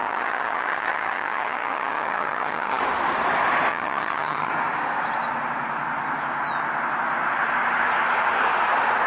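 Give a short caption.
Road traffic.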